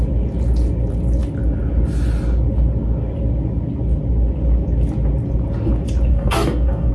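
Soft, sticky, wet squishing of pounded yam being pinched off and pressed into egusi soup with the fingers, over a low steady hum. Near the end comes one brief, louder wet mouth sound as the bite goes in.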